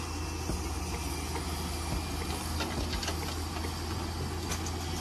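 Vehicle engine idling steadily, a low even rumble, with a few faint clicks about two and a half seconds in.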